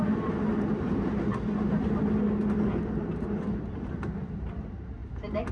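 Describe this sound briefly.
Running noise of a JR East E233-8000 series electric train heard from the driver's cab, with a steady motor hum.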